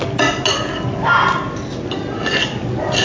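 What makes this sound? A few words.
cutlery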